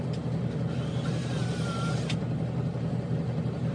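Steady low background hum with a few faint light clicks and a brief faint gliding tone about one and a half seconds in.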